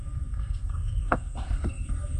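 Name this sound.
goat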